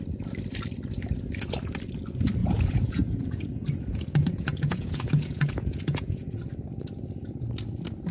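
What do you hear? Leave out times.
Catfish thrashing in shallow water: irregular splashes and wet slaps, with water trickling and sloshing in between.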